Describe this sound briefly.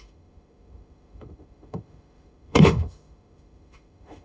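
Scattered clicks, scrapes and light knocks of things being handled.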